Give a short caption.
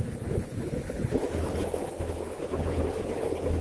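Wind buffeting the microphone on a moving small boat.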